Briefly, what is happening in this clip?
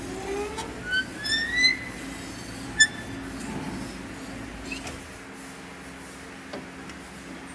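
RBM30HV round bending machine running with a steady low hum as its rollers bend a rectangular steel tube.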